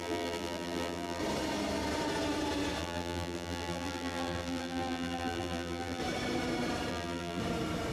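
An SBB ICN tilting electric express train running past at close range: wheels rolling on the rails with a steady whine of several tones over it.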